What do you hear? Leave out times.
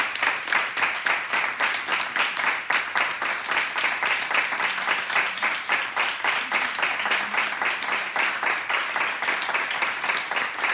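A roomful of seated people clapping their hands in steady, unbroken applause, many claps overlapping.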